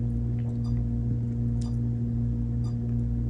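Steady low electrical hum from the ballast of a 150 W high-pressure sodium wallpack, its lamp running at about full brightness after warm-up. A faint tick sounds about once a second.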